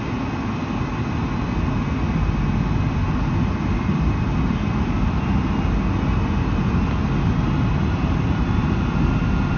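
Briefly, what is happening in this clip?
Boeing 757-200 jet engine noise heard inside the cabin on approach.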